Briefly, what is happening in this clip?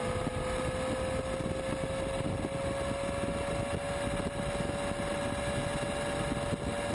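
Yamaha R6 inline-four sport bike engine running at steady cruising speed, with heavy wind rush over the mounted camera.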